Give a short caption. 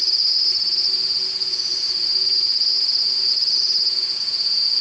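Night insect chorus: crickets chirring in a steady high trill that pulses slightly.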